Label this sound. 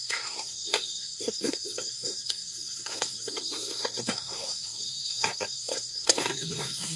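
insects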